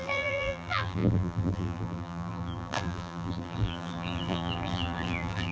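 A single sharp crack about two and a half seconds in: a plastic wiffle ball bat hitting the ball. Birds chirp in the background, with a short held high call near the start.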